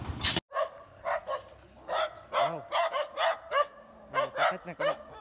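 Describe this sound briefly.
Single-cylinder diesel engine of a công nông farm truck running steadily with its dump bed raised.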